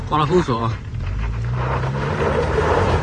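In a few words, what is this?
SUV engine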